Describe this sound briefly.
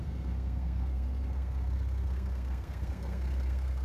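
1949 Dodge Power Wagon's flathead straight-six engine idling steadily shortly after a cold start.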